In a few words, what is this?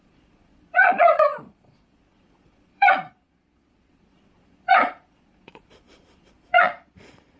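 dog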